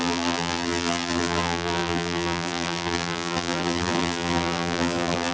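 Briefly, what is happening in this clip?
Dirt-track race car engines running laps around the oval: a loud, continuous engine drone whose pitch rises and falls as the cars go around.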